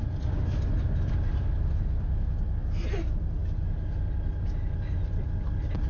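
Steady low rumble of a coach bus's engine heard from inside the passenger cabin, with faint rattles and a brief voice about two and a half seconds in.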